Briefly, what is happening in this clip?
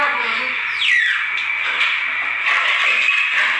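Mostly speech: voices talking over a steady high-pitched tone.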